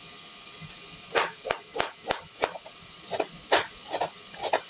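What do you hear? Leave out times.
A kitchen knife chopping cabbage on a plastic cutting board: a series of sharp chops, each blade stroke cutting through the leaves and striking the board.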